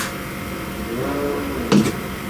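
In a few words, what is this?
ticking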